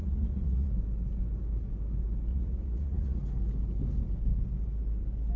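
Steady low rumble of a car driving at road speed, heard from inside the cabin: engine and tyre road noise.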